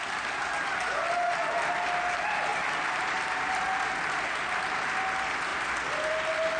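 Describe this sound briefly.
Large audience applauding.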